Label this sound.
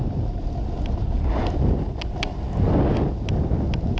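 wind noise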